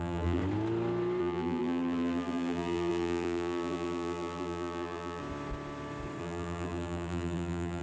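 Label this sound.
outboard motor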